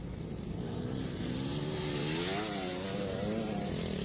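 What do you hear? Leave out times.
Dirt bike engines running and revving, the pitch rising and falling.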